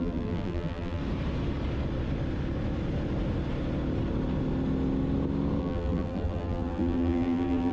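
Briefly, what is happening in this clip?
BMW R1250GS boxer-twin engine through an SC Project SC1-R GT exhaust, heard while riding.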